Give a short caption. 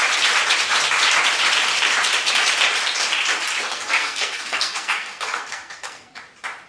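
Audience applauding.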